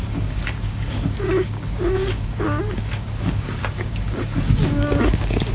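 Five-day-old Labrador Retriever puppy giving about four faint, short squeaks, the last one a little longer.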